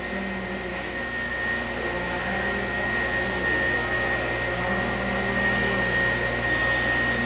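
Cylindrical grinder running, its wheel grinding a worn steel steam-locomotive piston rod under a coolant spray, with a steady high whine over a motor hum. The rod is being ground back into round and straight where years of sliding through its bushing wore flat spots in it.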